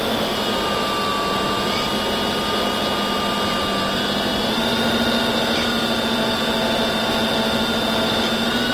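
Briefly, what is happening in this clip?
FPV quadcopter's brushless motors whining steadily in flight.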